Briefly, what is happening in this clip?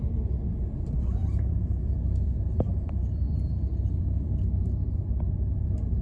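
Steady low rumble of a passenger train heard from inside the carriage as it runs along the track.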